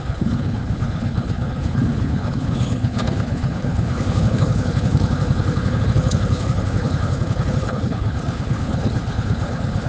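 Motorcycle engine running under way, a fast steady pulse of firing strokes. It grows louder about four seconds in and eases back a couple of seconds before the end.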